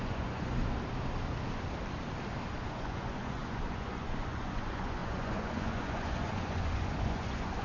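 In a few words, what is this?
fountain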